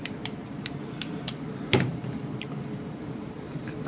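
Light clicks and taps of hands handling a model passenger car in its foam packing, about half a dozen in the first two seconds, with a brief louder knock about halfway through over steady room hiss.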